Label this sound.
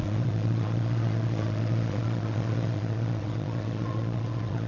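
boat engine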